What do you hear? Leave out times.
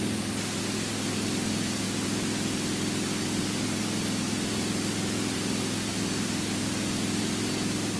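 Cessna 172 single-engine piston propeller plane at full power in the climb after takeoff, a steady engine drone under heavy hiss, heard inside the cockpit.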